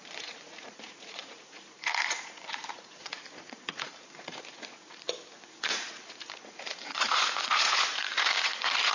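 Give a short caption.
Plastic wrappers of Warheads sour candies crinkling and tearing as they are unwrapped by hand.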